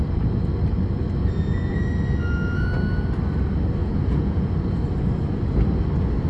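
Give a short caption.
NJ Transit Comet V commuter train standing at the platform, its equipment giving a steady low rumble.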